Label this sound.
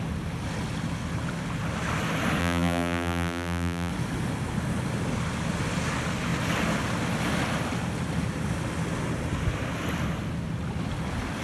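waves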